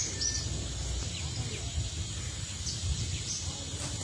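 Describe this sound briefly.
Outdoor wind rumble on the microphone.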